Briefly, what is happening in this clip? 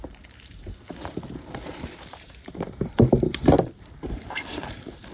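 Hands working through red wigglers and moist bedding in a plastic tray.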